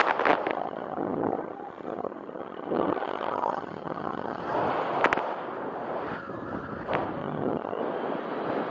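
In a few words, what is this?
wind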